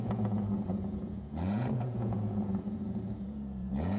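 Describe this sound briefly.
Audi A5 2.0 TFSI turbocharged four-cylinder revved through a tuned exhaust with a vacuum valve and the stock resonator removed.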